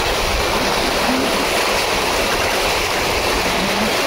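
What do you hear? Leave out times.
Steady rush of moving water in a polar bear's pool, an even hiss with no distinct splashes.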